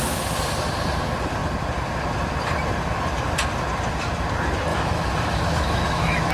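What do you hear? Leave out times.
Norfolk Southern diesel freight locomotive running slowly with its train, a steady low engine rumble throughout, with several short bursts of hiss.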